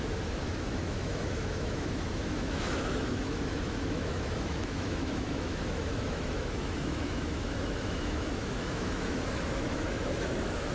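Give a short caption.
Steady loud drone of the C-145A Combat Coyote's twin turboprop engines and rushing slipstream, heard from inside the cabin with the jump door open.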